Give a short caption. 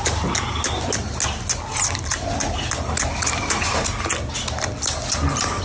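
Baby raccoon suckling on a bottle's rubber nipple.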